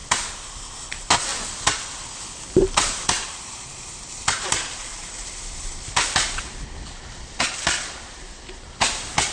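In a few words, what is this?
firework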